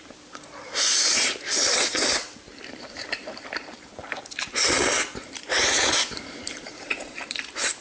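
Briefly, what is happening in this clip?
Close-miked eating of spicy instant noodles.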